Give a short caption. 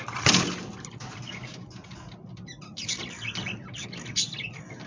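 Indian ringneck parakeets calling in repeated bursts of shrill chatter and squawks, with quieter gaps between them.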